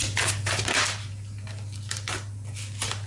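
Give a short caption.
Tarot cards being handled and shuffled.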